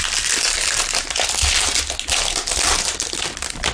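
Foil wrappers of trading-card packs crinkling and rustling as they are handled, a dense crackle that stops just before the end.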